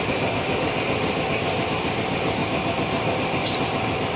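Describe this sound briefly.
Steady rumbling mechanical background noise.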